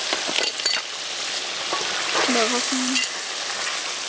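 Goose meat and spices frying in a metal karahi, a steady hiss of sizzling as a wooden spatula stirs in fresh chili powder, with a few short clicks of the spatula against the pan.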